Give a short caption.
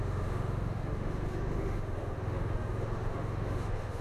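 Bajaj Dominar 250 motorcycle's single-cylinder engine running steadily while being ridden, with road noise.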